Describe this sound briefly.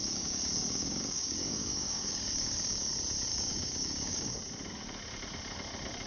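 Dirt bike engine running and revving up and down as the bike is ridden slowly over rough ground.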